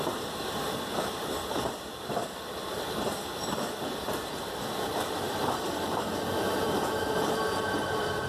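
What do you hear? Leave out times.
Passenger train running, heard from inside the coach by an open window: a steady rumble of wheels on track, with irregular clicks and clacks as the wheels run over rail joints and points through a yard.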